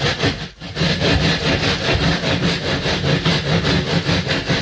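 Rapid back-and-forth scraping of a tool over a dry-pack sand-cement mortar bed while the shower base is screeded and compacted, about eight strokes a second with a brief break just under a second in.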